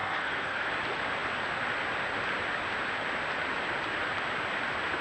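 Steady, even background hiss with a faint, thin high-pitched whine; no footsteps or animal calls stand out.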